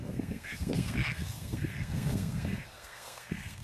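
A flock of geese honking in flight, a string of short, separate calls over a low rumble.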